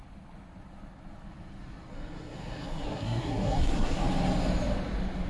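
A vehicle passing by outside, heard from inside a parked car: it swells over a couple of seconds and fades again. A single sharp click just after the start.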